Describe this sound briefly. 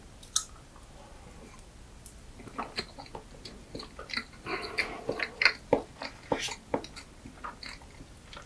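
Close-miked chewing of soft chocolate layer cake with cream, wet and irregular. A few sharp clicks stand out, about four louder ones spread through, as a metal fork cuts into the cake's chocolate coating.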